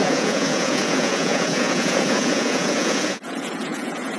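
Floodwater rushing down a street in a loud, steady torrent. About three seconds in it cuts off suddenly and gives way to a slightly quieter rushing noise.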